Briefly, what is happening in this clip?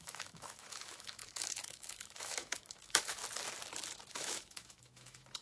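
Plastic shrink-wrap being torn and crinkled off a Blu-ray case.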